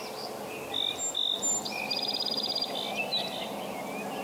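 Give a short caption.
Several songbirds singing, with short chirps and fast rattling trills.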